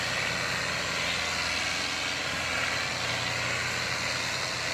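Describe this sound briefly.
Diesel engines of two tractors in tandem, a New Holland Dabung 85 four-cylinder and a Ford 4610 three-cylinder, running steadily under heavy load as they pull a fully loaded sugarcane trolley.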